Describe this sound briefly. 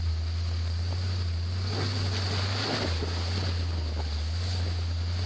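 Off-road vehicle engine droning steadily while driving a snowy trail, heard from in the vehicle with wind rumbling on the microphone.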